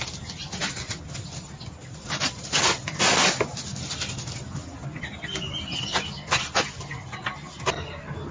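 Rustling and scraping of dry cut grass and leaves being worked over, scattered and irregular, with a louder stretch of rustling about two and a half seconds in.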